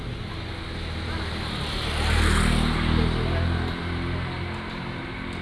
Minzu Rd., Jincheng Township - Walking in the Street
Walking in the Street, Traffic Sound
福建省, Mainland - Taiwan Border, 4 November 2014